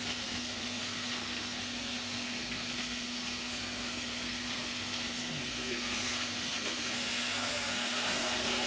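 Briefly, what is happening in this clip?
Mekong giant catfish pieces sizzling and bubbling in spicy sauce in a wok, a steady frying hiss over a steady low hum.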